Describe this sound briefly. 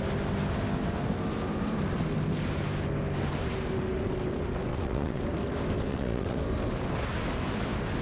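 Sport motorcycle engine at speed, its revs climbing and dropping repeatedly through gear changes and throttle, over a dense rush of road and wind noise.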